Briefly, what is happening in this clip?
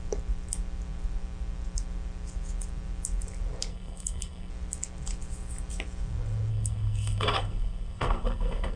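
Small handling noises of gloved hands working epoxy clay with a wooden dowel on a cutting mat: scattered soft clicks and rustles.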